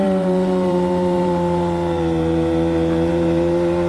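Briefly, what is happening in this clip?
Suzuki GSX-R 750 inline-four sportbike engine doing a burnout. It blips a couple of times.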